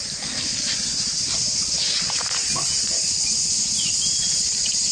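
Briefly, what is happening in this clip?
Steady, high-pitched buzzing of insects in the background.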